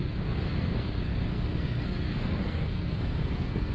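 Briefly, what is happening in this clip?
Harbor Freight 13 hp Predator single-cylinder engine on a longtail mud motor running steadily under load, driving a loaded jon boat at cruising speed, with rushing water and wind noise.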